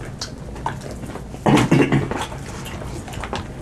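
People eating fried chicken wings with their hands: chewing and mouth sounds with small clicks against plates, and a short, louder voice sound a little under two seconds in.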